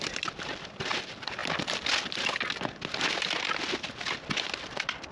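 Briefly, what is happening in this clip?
Dry leaves and twigs crackling and rustling as dead branches and brush are dragged and tossed across a leaf-covered forest floor, mixed with footsteps in the leaves.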